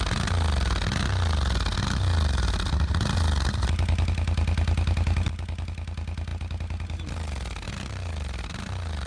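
ATV engine revving in repeated surges, then dropping to a lower, rougher run of even firing pulses about five and a half seconds in.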